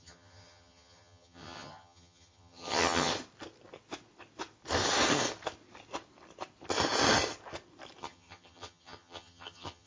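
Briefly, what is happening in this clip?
Close-miked eating of spicy seafood jjamppong ramen.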